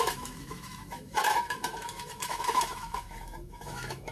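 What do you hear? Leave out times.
Clinks and knocks from an openwork serving bowl being handled and tilted.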